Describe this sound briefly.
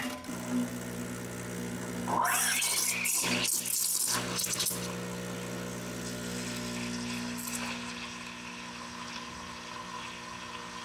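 Rocket Appartamento heat-exchanger espresso machine pulling a shot and steaming milk at once.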